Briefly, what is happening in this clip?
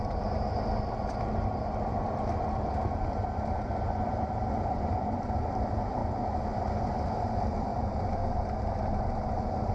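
Cessna 172SP's four-cylinder Lycoming engine and propeller running steadily at low power during the landing rollout, heard from inside the cabin.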